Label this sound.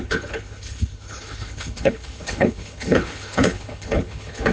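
brake caliper piston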